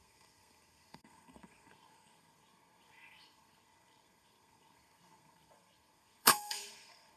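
A single shot from a PCP air rifle about six and a half seconds in: one sharp crack with a short tail dying away over about half a second. Before it, faint regular chirping of about three a second.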